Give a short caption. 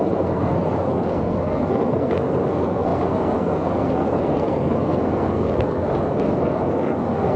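A vehicle driving along: steady, unchanging road and wind noise.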